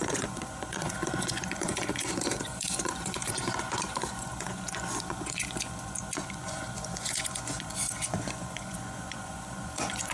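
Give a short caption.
A die-cast toy car and a plastic playset handled: scattered small clicks and taps, with light splashes and drips as the car is dipped in and out of cups of water.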